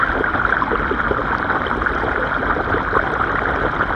Utena, Lithuania, underwater at sinking pipe
hydrophones at the sinking pipe of the fountain